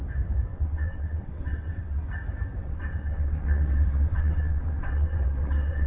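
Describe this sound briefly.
A train rolling on the rails: a steady low rumble that grows slightly louder.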